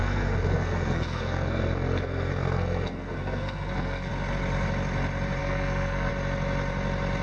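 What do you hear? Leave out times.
Case 4-390 four-cylinder diesel engine of a 1988 Case 1845C skid steer running steadily.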